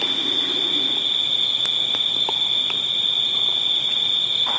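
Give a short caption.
A steady, high-pitched insect trill, with a few faint clicks.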